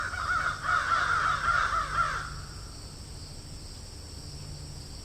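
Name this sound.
animal call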